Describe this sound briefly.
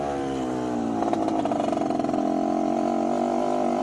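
Dirt bike engine revving up and down as it is ridden.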